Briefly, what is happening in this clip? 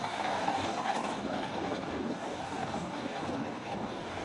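Heavy earthmoving machines running steadily: a Caterpillar 385C excavator's diesel engine and hydraulics working as it digs and dumps earth into a Caterpillar 769D dump truck, with metallic clatter from tracked machinery.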